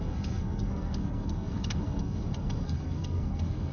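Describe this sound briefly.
Steady low road and engine rumble of a car driving slowly, heard from inside the cabin.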